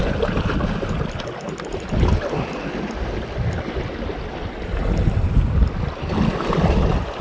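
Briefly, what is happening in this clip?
Wind buffeting the microphone over sea waves washing against shore rocks.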